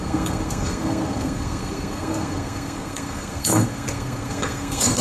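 Small metal clicks and taps of steel tweezers handled over the work, with a sharper click nearly three and a half seconds in as a pair of tweezers is put down, and a few more light clicks near the end.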